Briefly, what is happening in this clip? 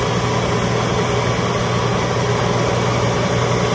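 Road-marking machine's engine running steadily.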